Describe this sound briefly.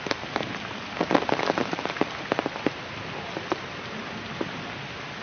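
Light rain pattering on forest leaves: a steady hiss scattered with sharp drip ticks, with two thicker spells of drips about a quarter and half way through.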